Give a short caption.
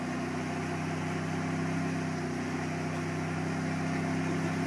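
Dodge Dakota pickup engine held at high revs during a burnout, the rear tires spinning on the pavement and smoking.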